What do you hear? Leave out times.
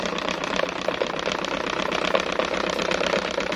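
Pedestal fan with an oversized modified blade running at high speed, giving a loud, steady whir of motor and rushing air with a fast, even rattling texture.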